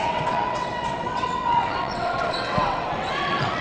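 Basketball being dribbled on a hardwood gym floor, a few faint bounces, under the steady background voices of spectators in a large gym.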